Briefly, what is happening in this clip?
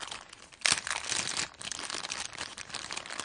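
Thin plastic bag crinkling and rustling as it is handled and opened to take out a replacement watch dial, with scattered small clicks.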